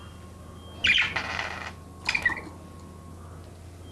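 Caged pet budgerigar chirping twice: one call about a second in with a short trailing chatter, and another a second later.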